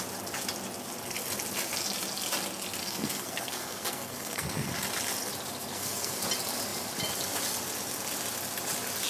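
Shallots and finely chopped anchovies sizzling gently in a steel sauté pan, a steady faint hiss with small crackles.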